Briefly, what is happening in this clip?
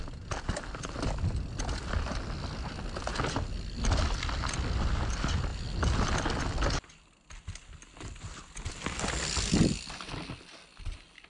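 Mountain bike descending a rough trail at speed: tyres over dirt and roots, with the chain and frame clattering and rattling and wind buffeting the microphone as a low rumble.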